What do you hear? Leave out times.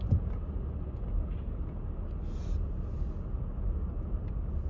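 Car heard from inside the cabin while stopped and creeping forward slowly: a steady low engine and road rumble, with faint scattered ticks over it.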